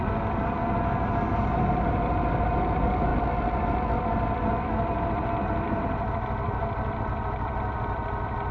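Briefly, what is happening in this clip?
Honda Shadow's V-twin engine running steadily while riding, heard from a camera at the front of the bike.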